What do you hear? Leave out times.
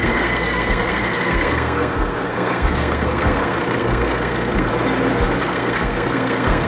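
Metal lathe running while a cutting tool turns a steel workpiece.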